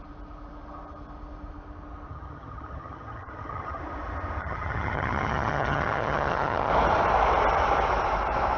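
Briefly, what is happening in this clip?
Electric multiple-unit passenger train approaching and running past on the track.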